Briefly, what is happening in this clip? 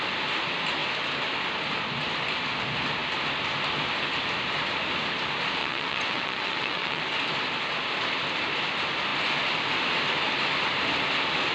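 Steady hiss of noise with no distinct knocks or calls, slowly growing louder.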